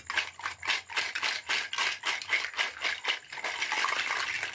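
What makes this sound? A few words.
plastic toys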